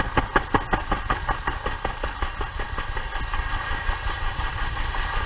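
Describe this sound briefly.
Helicopter lifting off.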